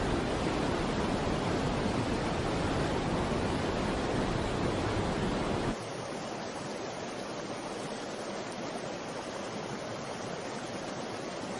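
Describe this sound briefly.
Steady rushing noise with no distinct events.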